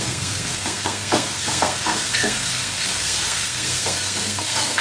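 Chopped capsicum, onion and garlic sizzling in hot oil in a black kadhai, with a steady hiss, while a spatula stirs them, scraping and clicking against the pan at scattered moments.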